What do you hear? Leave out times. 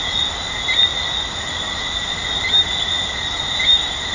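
Jamaican treefrogs calling at night.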